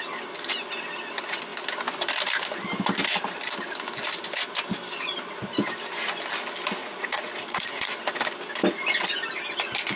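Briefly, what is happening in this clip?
Unpacking a printer by hand: plastic wrapping and polystyrene packing rustling and squeaking, with frequent clicks and knocks as the printer's plastic covers are handled.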